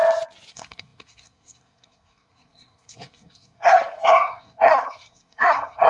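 Excited puppy barking: one short bark at the start, then five short yapping barks in quick succession from about four seconds in.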